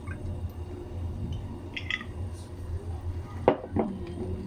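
Ketchup squeezed from a bottle into a frying pan of tomato and egg with a few soft squelches, then a sharp knock of a wooden spatula against the pan about three and a half seconds in as stirring starts, over a steady low hum.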